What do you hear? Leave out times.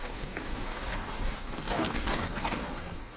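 Mountain bike riding down a dirt forest trail: tyres rolling on dirt, with the bike rattling and knocking over bumps and roots.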